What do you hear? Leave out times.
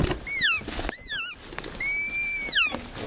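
Elk cow-style mews: a run of about eight high whistled calls, most sliding quickly downward, a few held briefly before dropping off. Low thumps of footsteps sound between them.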